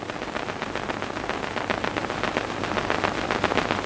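A dense, irregular patter of many small ticks, like rain, growing slowly louder.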